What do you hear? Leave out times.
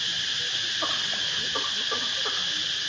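A steady, high-pitched chorus of insects keeps up throughout.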